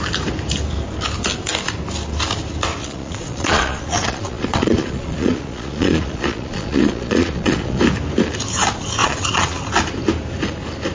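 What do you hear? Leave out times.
Chunks of white freezer frost being bitten and chewed, a close run of crisp crunches and crackles that comes in clusters.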